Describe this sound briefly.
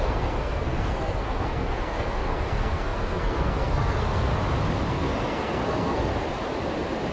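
Sea surf washing onto a beach, with wind rumbling on the microphone.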